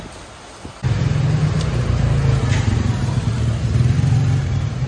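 A motor vehicle engine running close by, cutting in abruptly and loud about a second in as a steady low hum.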